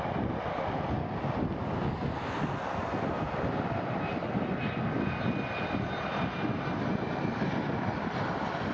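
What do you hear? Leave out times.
Boeing 757-200 jet airliner's engines on landing approach as it passes low overhead.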